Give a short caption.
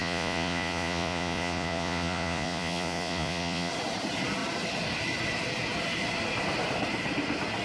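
Container freight train wagons rolling past: a loud, steady rumble of steel wheels on rail with clickety-clack over the rail joints, and steady high-pitched ringing tones from the wheels and rails.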